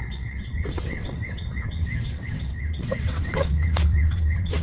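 A bird calling outside, a fast run of short repeated chirps, about three a second, that dies away about halfway through. Then rustling and a few soft knocks as someone moves about.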